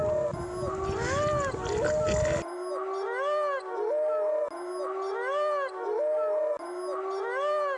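A short howl that rises and falls, repeated the same way about every two seconds like a loop. Under it, a low rumble cuts off suddenly about two seconds in.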